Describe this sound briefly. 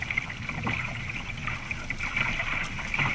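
Water rushing and splashing along a Topcat sailing catamaran's hull as it sails fast, with wind rumbling on the microphone and a few sharper splashes of spray.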